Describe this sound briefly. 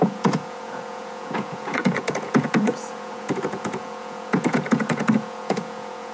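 Typing on a computer keyboard: irregular keystrokes in short clusters with pauses between them.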